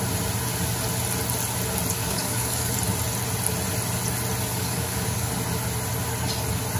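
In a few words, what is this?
frying oil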